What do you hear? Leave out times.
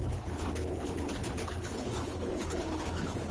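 Domestic pigeons cooing.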